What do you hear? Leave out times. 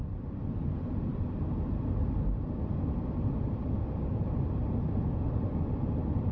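Car travelling at highway speed, heard from inside the cabin: a steady rumble of road and engine noise.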